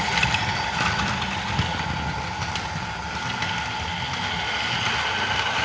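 LEGO Duplo battery-powered toy train running along its plastic track: the small electric motor gives a steady whine over the rumble of the wheels on the rails.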